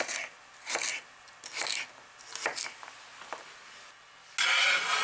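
Kitchen knife chopping young ginger on a plastic cutting board: five short knife strikes, a little under a second apart. Near the end comes a louder, noisy rasp lasting under a second.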